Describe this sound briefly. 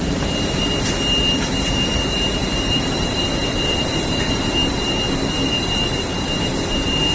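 Steady running noise of an industrial film laminating line for metal coil, its rollers and drive motors running, with a constant high-pitched whine over it.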